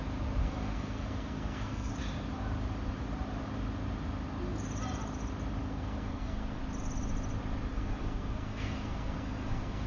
Au bord de la piste cyclable près du Sierroz un serin cini solitaire, bruits de travaux, quelques passants.